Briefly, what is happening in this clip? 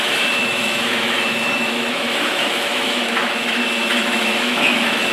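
Chain-drive garage door opener running as it lowers the door, a steady motor hum and chain rattle, powered from a 1500-watt inverter.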